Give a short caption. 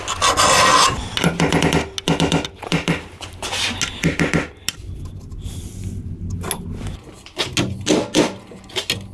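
A hand file rasping in strokes across the steel teeth of a crosscut saw blade.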